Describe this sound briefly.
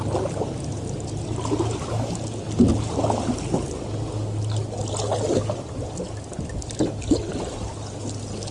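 Canoe being paddled through floodwater.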